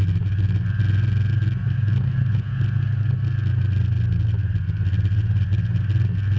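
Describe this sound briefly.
Snowmobile engine running at speed along a trail.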